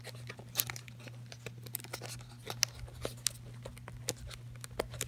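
Tape being picked and peeled off a cardboard product box: faint, irregular small crackles and clicks throughout, over a steady low hum.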